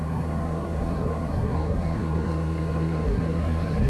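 An engine running steadily at an even speed, a low hum, with faint high chirps over it.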